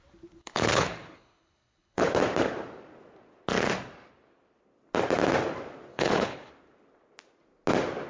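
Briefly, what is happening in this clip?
Diamond 'Break Even' 36-shot, 25 mm firework battery firing.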